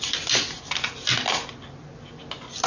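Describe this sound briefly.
A deck of round oracle cards being shuffled by hand.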